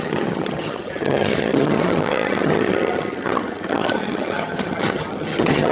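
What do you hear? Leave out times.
Bare feet landing and stepping on padded gym mats and vinyl-covered foam vault boxes, giving repeated irregular thuds, with voices in the background.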